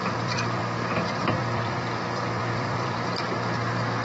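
A few faint clicks of metal tongs against a stainless steel pot, over a low steady hum.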